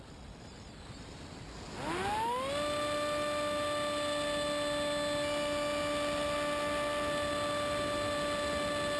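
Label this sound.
electric motor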